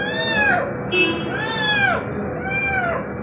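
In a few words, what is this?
kitten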